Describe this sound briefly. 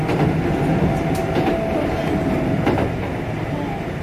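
A Kintetsu 5200 series electric train running, heard from inside the car: steady rolling rumble with wheels clicking over rail joints, and a faint steady whine from its Mitsubishi GTO-VVVF traction inverter and motors.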